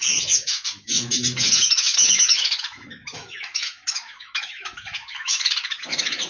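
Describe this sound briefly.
A flock of budgerigars chattering and warbling together, many overlapping high, quick calls with no pause.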